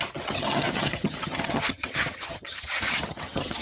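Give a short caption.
A cardboard box being torn apart by hand: a continuous run of irregular ripping, crackling and crinkling noises.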